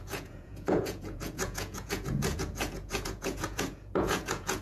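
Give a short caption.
Cleaver mincing onion and garlic on a bamboo cutting board. A few separate chops of the blade on the wood come first.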